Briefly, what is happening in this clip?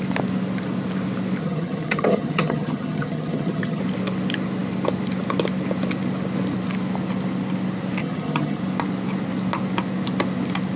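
A puppy gnawing a rawhide chew: faint, irregular clicks and crunches of teeth on rawhide, over a steady low hum.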